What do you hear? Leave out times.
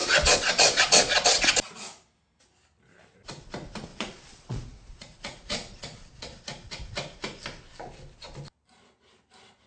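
Hand router plane shaving a wooden tenon cheek flat and to depth, in quick short scraping strokes. The strokes come in runs.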